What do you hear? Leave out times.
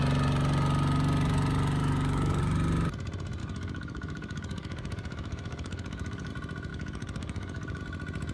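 Single-cylinder diesel engine of a two-wheel walking tractor running steadily.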